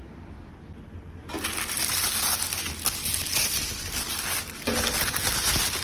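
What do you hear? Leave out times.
Bubble wrap crinkling and rustling as hands unwrap a small bubble-wrap pouch.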